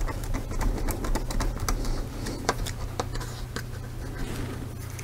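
Hand screwdriver driving a small screw into a model-kit part: a run of faint, irregular clicks and ticks, thickest in the first few seconds and thinning out towards the end.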